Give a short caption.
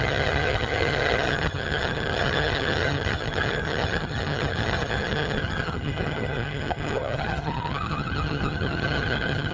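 Traxxas Summit RC truck's electric motor and geartrain whining, the pitch rising and falling with the throttle, over a heavy rumble from the drivetrain and tyres churning through sand.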